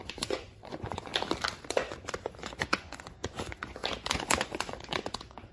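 Shiny plastic packaging bag around a pop-it fidget toy crinkling as it is handled, a run of irregular crackles.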